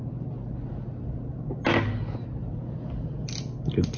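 A single sharp click about two seconds in, then a few lighter clicks near the end: makeup containers or tools being handled.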